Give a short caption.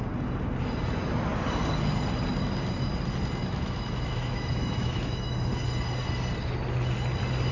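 DD200 diesel-electric locomotive approaching with the KiYa E193 East i-D inspection train in tow: a steady low engine drone that grows louder as it nears, with high steady whining tones and wheel noise on the curve over it.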